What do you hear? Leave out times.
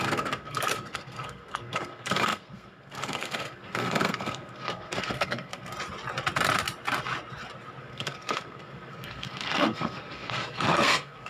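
Serrated bread knife sawing through a crusty cheese-and-jalapeño sourdough loaf on a wooden board: rasping strokes with the crust crunching, in irregular bouts with pauses between.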